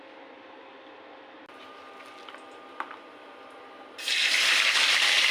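Chopped onions hitting hot oil in a kadai on an induction cooktop, setting off a loud, steady sizzle about four seconds in. Before that, only a faint background hum and a single click.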